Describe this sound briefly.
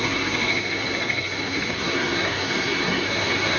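CNC turning center's spindle turning the workpiece at about 1000 rpm while the turning insert takes a facing cut across its face. The machine runs steadily, with a high whine over its running noise.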